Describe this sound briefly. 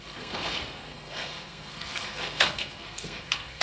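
An apartment front door being unlocked and opened by someone coming in: a few sharp clicks of key, lock and latch.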